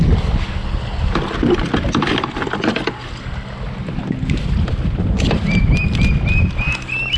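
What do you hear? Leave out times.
Water splashing and knocks as a hooked grouper is handled beside a kayak.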